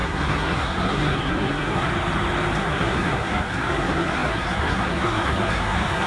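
Road sweeper running: a steady, loud machine noise with a constant low hum.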